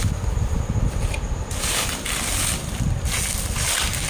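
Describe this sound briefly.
Plastic bubble wrap crinkling and rustling as it is handled and pulled out of a cardboard box, in several short bursts.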